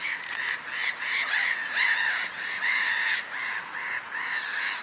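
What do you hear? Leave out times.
Many birds calling over one another, with short calls, some bending in pitch, coming thickly and overlapping throughout.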